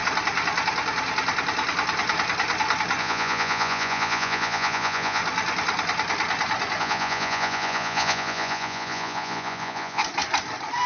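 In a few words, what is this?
tractor engine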